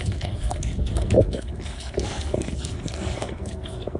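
French bulldog making small wet mouth and lip-smacking clicks, with one short, loud grunt about one and a half seconds in.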